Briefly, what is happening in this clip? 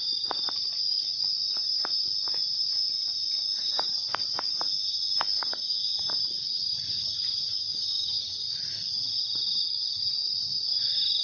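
A night chorus of crickets and other insects, chirring steadily in several high layers with a fast, even pulsing call above them.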